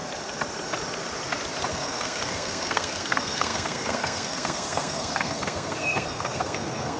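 Miniature live-steam locomotive and its train running past close by: a steady steam hiss with irregular clicks and rattles of the wheels on the track, growing a little louder as it comes nearest.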